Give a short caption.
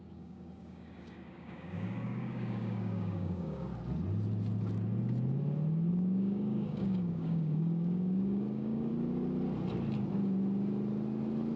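LS1 V8 engine of a 1993 Mazda RX-7, heard from inside the car on track. After a quieter lift off the throttle it accelerates hard.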